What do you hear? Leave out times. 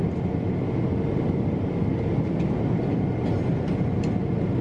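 Steady roar of a jet airliner's engines and rushing air heard inside the passenger cabin at a window seat over the wing, with a faint steady whine above the roar.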